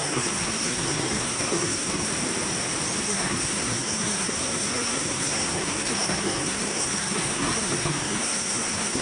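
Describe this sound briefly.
Steady insect chorus: a continuous high-pitched shrilling over an even background hiss, with a few faint short chirps on top.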